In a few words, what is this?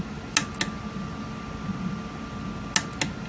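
button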